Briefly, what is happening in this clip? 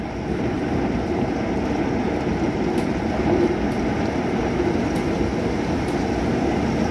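Steady rushing noise of a thunderstorm.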